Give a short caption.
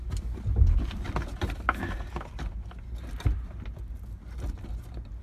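Hand tools and small metal parts clinking and clattering as an old blower motor is worked loose and removed.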